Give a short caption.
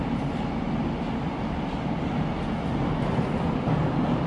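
Moscow Metro Moskva-2020 train running through a tunnel between stations, heard from inside the car.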